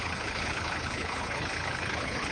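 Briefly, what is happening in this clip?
Toyota Hiace van's engine idling steadily with an even low hum.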